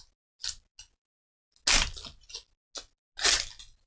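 Foil wrapper of a Panini Chronicles UFC trading card pack being torn open and crinkled. There are a few faint crackles in the first second, then two loud crinkles, about two seconds in and near the end.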